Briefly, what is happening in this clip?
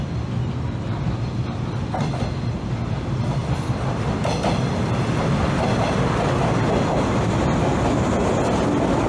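JR West Special Rapid electric train running past at high speed, a steady rumble of wheels and motors with whining tones that slowly fall in pitch.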